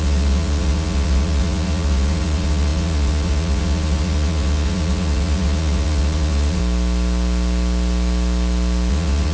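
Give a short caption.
Steady electrical mains hum with a stack of buzzing overtones and a constant hiss, unchanging throughout.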